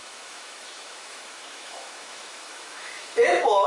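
Steady faint hiss of background noise, then a man starts speaking about three and a half seconds in.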